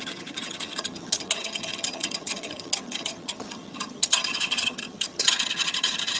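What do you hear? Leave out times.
Ratchet wrench clicking in quick, uneven runs as the cylinder head bolts are run down, with light metal clinks.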